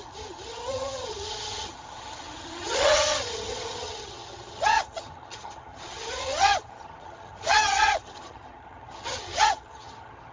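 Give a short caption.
Eachine Tyro99 FPV racing quadcopter's four 2206 2150 kV brushless motors and propellers in flight: repeated whines that swoop up and down in pitch as the throttle is punched and backed off, each with a rush of propeller air.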